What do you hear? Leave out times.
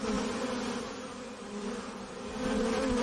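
Honeybees buzzing in a mass.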